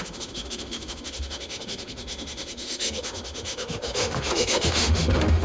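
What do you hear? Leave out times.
Front-loading washing machine's stainless steel drum, holding one towel, spun by hand.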